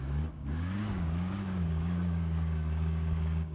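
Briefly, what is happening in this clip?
Toyota LJ70 Land Cruiser's four-cylinder diesel engine revving hard under load as it crawls through a deep rut, its pitch wavering.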